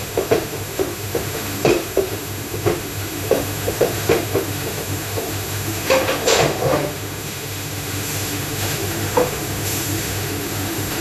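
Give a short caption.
Dishes and utensils clinking and clattering in a kitchen sink as they are handled and washed.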